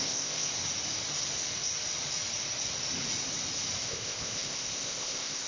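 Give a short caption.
Horbitek Thesys stretch-film wrapping machine running while wrapping a long package, a steady high hiss with a few dull clunks along the way.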